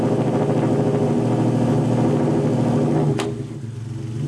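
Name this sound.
car engine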